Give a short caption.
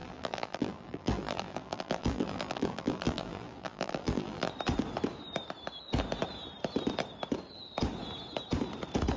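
Consumer fireworks going off in quick succession: irregular bangs, pops and crackles from aerial shells, rockets and firecrackers, with a few faint short high whistles later on.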